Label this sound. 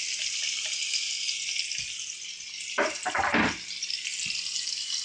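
frying vegetables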